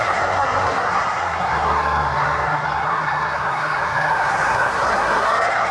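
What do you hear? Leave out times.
Twin-engine jet airliner taking off, its engines at takeoff thrust.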